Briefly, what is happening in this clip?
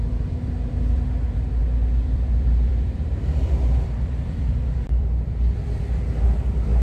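FAW JH6 truck's diesel engine running steadily under way, heard as a deep drone inside the cab.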